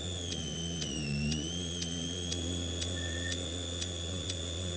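World Rally Car's turbocharged four-cylinder engine idling high and steadily at a standstill, with a high whine over it that dips about a second in and then holds, and faint regular ticking.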